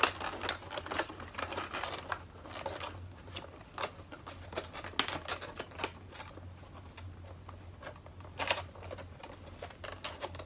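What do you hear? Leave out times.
Toy packaging being handled: plastic and cardboard crinkling and rustling, with scattered clicks and taps from the box.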